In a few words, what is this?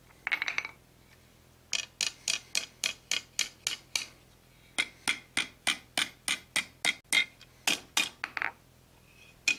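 hammer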